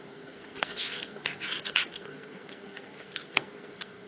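A person eating a microwaved beef stew and mashed potato meal by the spoonful: a run of close, wet chewing and mouth noises from about a second in, followed by a few sharp separate clicks.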